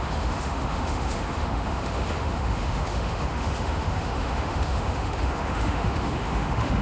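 Small forest river flowing: a steady rush of running water.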